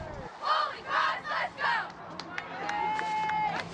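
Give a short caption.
A cheerleading squad shouting a chant together: rhythmic short shouted syllables.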